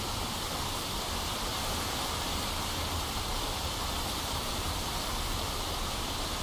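Steady rain, an even hiss with a low rumble beneath it.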